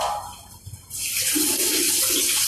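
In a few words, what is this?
water tap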